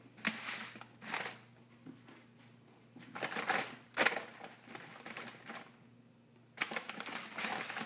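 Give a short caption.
An IKEA bag rustling and crinkling as a ferret plays in it, in four irregular bursts with quiet pauses between them.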